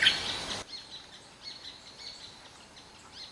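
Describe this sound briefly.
Merbah lekir bulbul singing.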